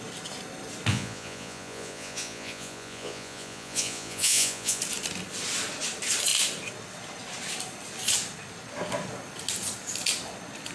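Garlic cloves being peeled with a small knife: dry papery skins crackling and the blade scraping, in irregular short scratches and clicks, the loudest about four and a half and six and a half seconds in.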